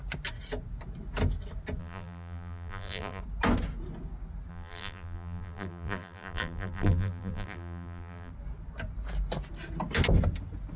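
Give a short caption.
Scattered clicks, taps and knocks of a new window frame trim being handled and pressed into place on a Fiat 126 door window.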